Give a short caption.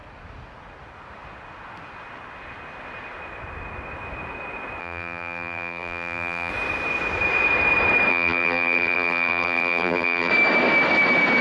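Boeing 747-400F freighter's four jet engines at takeoff power as it climbs out overhead.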